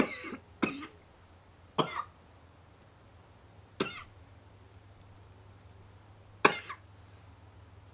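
A person coughing: about five short, separate coughs, coming further apart as they go, over a faint steady low hum.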